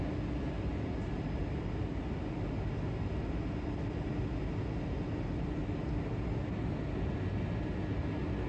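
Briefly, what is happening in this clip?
Newag Griffin (EU160) electric locomotive standing at the platform, its blowers and auxiliary equipment running with a steady drone and a faint hum.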